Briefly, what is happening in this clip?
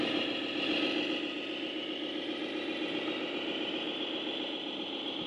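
Radio-controlled model tipper truck running steadily: a continuous, even mechanical engine-like hum.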